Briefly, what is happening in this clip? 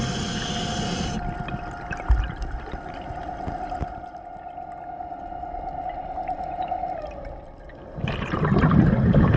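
Scuba diver breathing underwater through a regulator.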